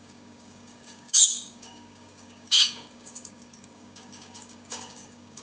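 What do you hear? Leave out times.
Rainbow lorikeet giving short, harsh screeches.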